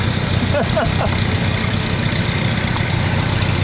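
Continental O-200 flat-four aero engine of a Pietenpol Air Camper droning steadily in flight overhead. A few short chirping sweeps come about a second in.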